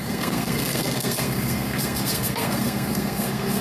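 A small deck of cards being shuffled by hand: soft, irregular flicks and clicks of the cards against each other, over a steady low hum.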